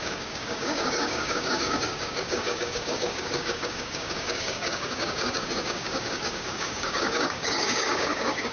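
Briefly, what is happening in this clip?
Toothbrush bristles scrubbing through a hedgehog's quills: a scratchy rasping in rapid strokes as matted food is worked out.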